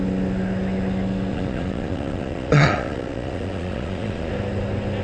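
Steady low engine hum in the background, with one sharp knock or bump a little before the middle, the loudest sound of the moment.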